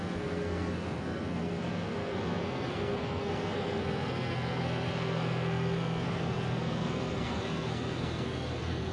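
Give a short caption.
Heavy diesel trucks passing close by at low speed, one after another, their engines running steadily with a deep drone.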